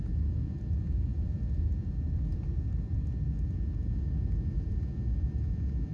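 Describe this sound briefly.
Cabin noise of a Ryanair Boeing 737 on its takeoff roll: the jet engines running at high power and the plane rolling down the runway, a steady, deep noise heard from inside over the wing.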